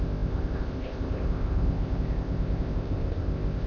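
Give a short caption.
Bell Boeing CV-22 Osprey tiltrotor flying low in helicopter mode, its prop-rotors tilted up: a loud, steady, deep rotor drone with engine noise on top.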